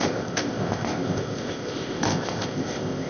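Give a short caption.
Kittens' paws and claws tapping and scratching on a cardboard box: scattered light clicks and scrapes.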